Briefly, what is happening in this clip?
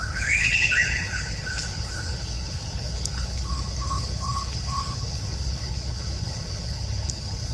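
Forest ambience: a steady high drone runs throughout.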